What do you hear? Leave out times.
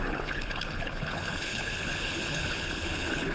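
Scuba regulator breathing underwater.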